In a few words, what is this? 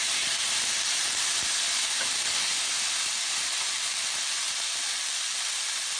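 frying food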